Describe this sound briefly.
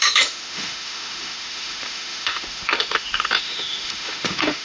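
Irregular metallic clinks, clicks and knocks from a chainsaw, its detached bar and the Granberg chainsaw mill's metal frame being handled.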